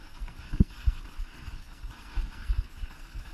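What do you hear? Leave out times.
Mountain bike ridden hard over a rough cross-country trail: a continuous run of irregular knocks, thumps and rattles from the bike jolting over bumps, over a low rumble.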